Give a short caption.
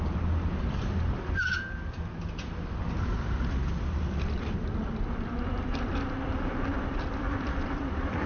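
City road traffic heard from a moving e-bike: a steady rumble of vehicles running past.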